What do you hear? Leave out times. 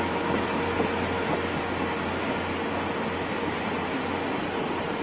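C61 20 steam locomotive and its blue 12-series passenger coaches rolling past as the train pulls out, with the wheels clattering on the rails.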